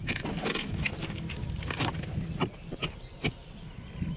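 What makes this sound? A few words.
knocking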